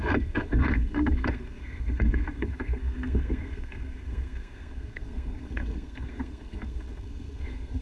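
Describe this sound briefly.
Sailing kayak heard from a camera mounted at the top of its mast: a steady low rumble with irregular sharp knocks and clicks from the mast, sail and rigging as the boat moves.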